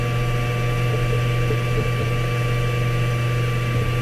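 Steady low electrical hum with a thin, constant higher whine over it, running unchanged.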